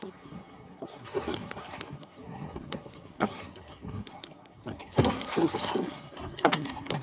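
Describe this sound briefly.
Wind buffeting the microphone and choppy water slapping against a small outrigger fishing boat. It comes in uneven surges, with a few sharp knocks.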